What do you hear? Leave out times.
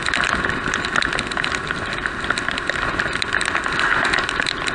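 Heavy rain striking the action camera's housing in many sharp, irregular taps, over the steady muffled rush of wind and riding noise from a BMW R850R motorcycle moving along a wet road.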